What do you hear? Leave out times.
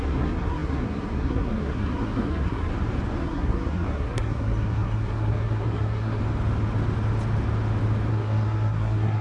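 Volvo PV 544 cruising at motorway speed, heard from inside the cabin: steady engine drone mixed with road and wind noise.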